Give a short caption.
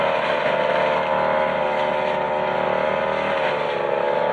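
Backpack brush cutter's small petrol engine running under load while cutting grass.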